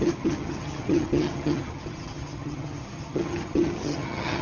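Marker pen writing on a whiteboard: a string of short, irregular squeaks and scratches as each letter is drawn, with a brief pause partway through.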